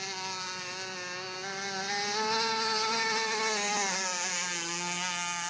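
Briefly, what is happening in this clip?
Radio-controlled speedboat's motor running at speed across the water, one continuous engine tone whose pitch dips and rises several times as it throttles and turns.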